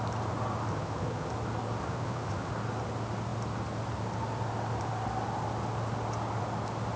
France, Ille, repellents / répulsifs - Repellents / Répulsifs
A private house surrounded by 3 cats and dogs repellents. 1 in the foreground.
Ille-sur-Têt, France, 2 November 2009